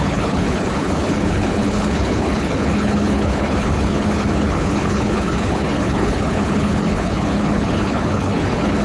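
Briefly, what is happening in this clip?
Steady industrial running noise with a low hum, from a gas-fired conveyor furnace's burners and combustion-air blowers in operation.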